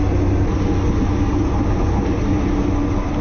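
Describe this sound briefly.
Passenger train running at speed, heard at an open carriage window: a loud, steady rumble of the train on the track with rushing air.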